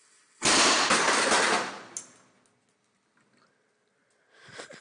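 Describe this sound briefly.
Homemade mini cannon going off.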